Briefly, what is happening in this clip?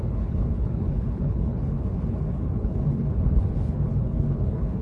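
Car driving in city traffic, heard from inside the cabin.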